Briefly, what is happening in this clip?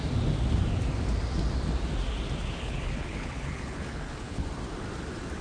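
Steady rain with rolls of thunder.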